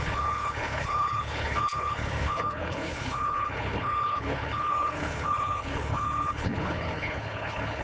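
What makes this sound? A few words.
motion alarm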